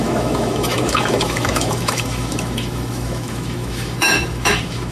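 A thickener of dissolved flour poured from a small bowl into a stainless steel pot of simmering gravy, a soft liquid pour with light drips. Near the end, three sharp ringing metal clinks against the pot.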